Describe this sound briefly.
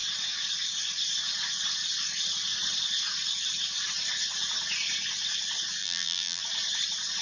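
Steady high-pitched insect buzzing, with a few brief chirps scattered through it.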